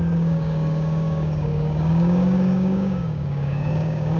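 Mud truck engine running hard, its pitch climbing about two seconds in, dropping back a second later, and rising again near the end as the throttle is worked.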